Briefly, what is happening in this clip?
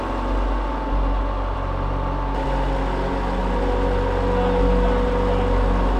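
Engine of a truck-mounted borehole drilling rig running steadily under drilling.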